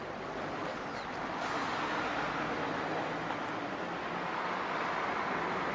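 Steady road traffic noise from vehicles passing on the busy road, growing a little louder about two seconds in.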